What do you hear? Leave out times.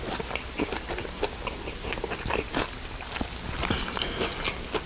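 Close-miked chewing of a burrito coated in crunchy Flamin' Hot Cheetos.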